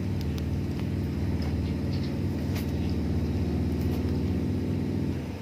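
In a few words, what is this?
swiftlet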